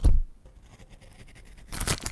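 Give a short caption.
Pages of a small paper journal being flipped, a run of quick papery taps.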